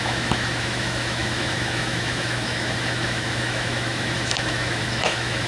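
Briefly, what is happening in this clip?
A steady low hum, like a running appliance or fan.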